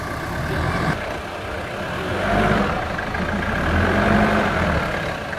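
Mitsubishi Pajero SUV engine running at low speed as it crawls over rocks, the engine note swelling twice.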